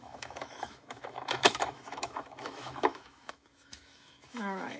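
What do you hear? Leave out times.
Clear plastic cutting plates and a metal die being handled and set onto the platform of a manual die-cutting machine.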